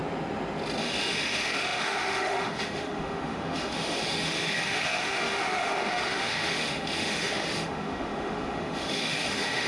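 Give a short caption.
Wood lathe running steadily.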